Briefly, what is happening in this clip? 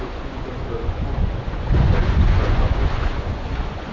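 Sea water rushing and splashing along the hull of the Exploration 52 sailing yacht under sail, with wind buffeting the microphone in gusts.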